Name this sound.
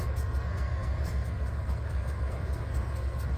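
freight train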